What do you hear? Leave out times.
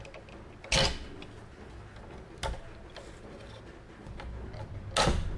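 Sharp clicks and knocks of small parts and a small screwdriver against a scale-model truck cab as a side panel is fitted: four distinct hits.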